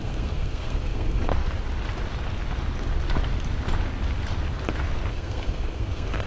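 Light rain falling, with scattered close raindrops tapping sharply, the loudest about five seconds in, over a steady low rumble.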